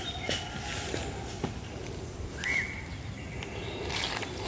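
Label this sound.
footsteps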